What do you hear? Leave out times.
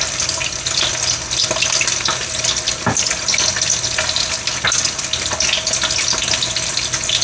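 Slices of Spam frying in oil in a frying pan: a steady sizzle with fine crackling.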